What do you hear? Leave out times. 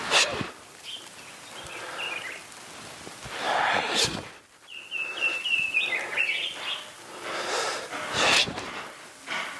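A person's forceful exhalations.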